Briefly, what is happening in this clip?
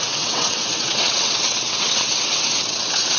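Beef brisket fried rice sizzling on a hot stone grill, a steady hiss with faint ticks as it is stirred and tossed with two wooden spatulas.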